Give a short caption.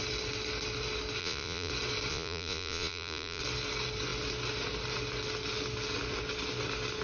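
Stick-welding arc from a 1/8-inch 6010 electrode crackling and sputtering steadily as the rod is run with a whipping motion.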